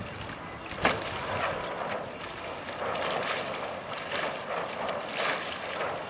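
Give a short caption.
Breeze and small ripples lapping in shallow water, a fluctuating wash of noise with wind buffeting the microphone.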